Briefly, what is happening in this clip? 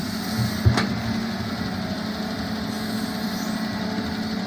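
Doosan 180W wheeled excavator's diesel engine running steadily as it digs and loads. A few sharp knocks.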